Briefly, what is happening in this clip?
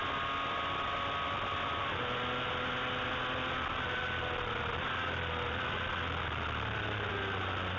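Honda CBR250RR's 250 cc inline-four engine running at high revs under racing load, recorded onboard with heavy wind noise.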